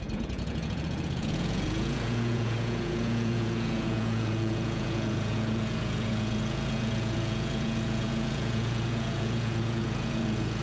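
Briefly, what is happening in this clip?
Scag V-Ride II stand-on zero-turn mower engine running.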